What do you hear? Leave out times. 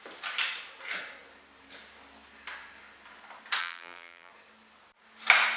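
A mobile phone being handled: a few soft knocks and clicks as it is lifted off a glass table and its keys are pressed, at uneven intervals.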